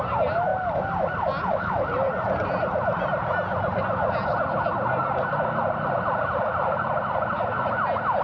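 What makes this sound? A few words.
siren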